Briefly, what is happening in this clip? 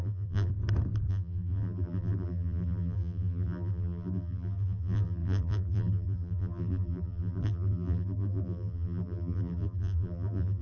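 Motor vehicle engine running steadily under way, heard from on board, with frequent sharp clicks and knocks over the top.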